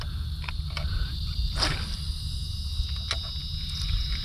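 Steady high-pitched insect chorus, crickets or similar insects chirring in the marsh, over a low rumble, with a few short faint clicks.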